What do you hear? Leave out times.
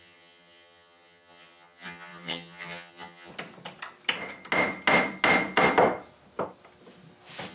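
Hand screwdriver driving screws into the oak leg repair and a bar clamp being tightened. It comes as three bursts of quick, rhythmic rubbing strokes of metal turning in wood, with quieter pauses between.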